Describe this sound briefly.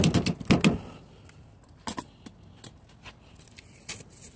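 Abrasive sanding disc scratching over a plastic headlight lens with an irregular crackle, sanding off the old oxidised surface.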